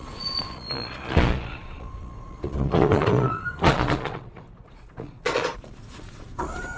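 Metal clanks and chain rattling as a delivery truck's aluminium liftgate platform is folded and stowed, several separate knocks with a noisier clatter around the middle. A steady whine starts near the end.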